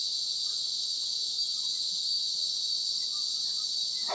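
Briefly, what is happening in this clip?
Cicadas droning steadily and high-pitched.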